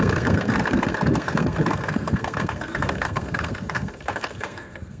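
Motor trike engine running as the trike rides along, with wind buffeting the microphone; the sound fades toward the end.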